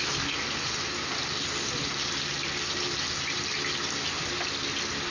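Longganisa sausages sizzling steadily in oil in a wok, with a light knock of the metal spatula against the pan at the very start.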